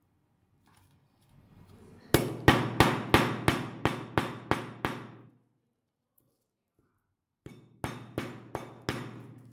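A hammer chipping at a block of ice: two runs of quick, sharp blows, about three a second, with a pause of around two seconds between them.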